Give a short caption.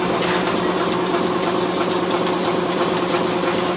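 Fully automatic chain link fence weaving machine running.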